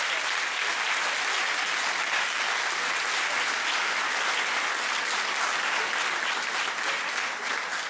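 Audience applauding, a dense crowd of clapping that swells in the first second and thins out near the end into scattered separate claps.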